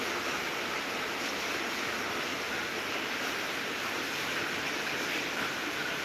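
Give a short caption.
Electric fans running: a steady rush of moving air and motor hum.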